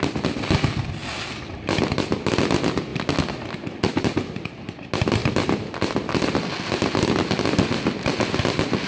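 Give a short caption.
Aerial fireworks display: shells bursting and crackling in a dense, near-continuous barrage of bangs.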